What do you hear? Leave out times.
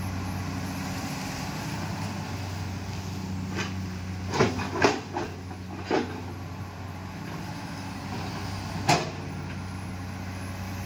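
Komatsu PC210LC hydraulic excavator's diesel engine running steadily while it digs, with a few sharp knocks from the working machine.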